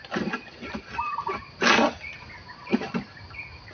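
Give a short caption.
Oil palm harvesting.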